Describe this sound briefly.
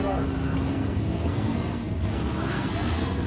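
Several demolition-derby minivan engines running and revving together in a dense, steady rumble, with a spectators' voices and short shouts over it.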